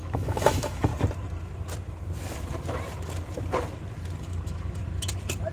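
Luggage being handled in a car's boot: knocks and crinkling of plastic bags, loudest at the very start, around a second in and again near the four-second mark, over a steady low hum.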